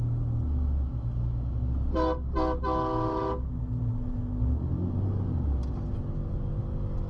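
Ram pickup truck's horn honked three times: two short toots and then a longer one, heard from inside the cab over the steady low drone of the engine and road.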